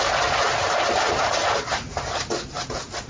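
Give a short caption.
Shaving brush working shaving-soap lather over the face and chin: rapid wet brushing strokes, in spells broken by brief pauses.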